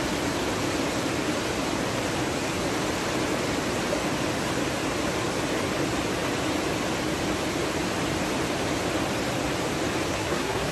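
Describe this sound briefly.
Rushing water of a mountain stream pouring over rocky cascades and a waterfall.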